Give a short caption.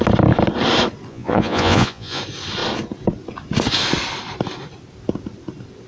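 Close-up rustling, rubbing and knocking as the phone brushes against a dog's coat and the blanket.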